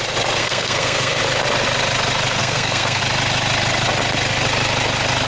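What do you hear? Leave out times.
Toyota Hilux diesel engine running steadily at low revs while the vehicle crawls down a rocky descent, getting louder as it comes close, with scattered sharp clicks and knocks of stones under the tyres.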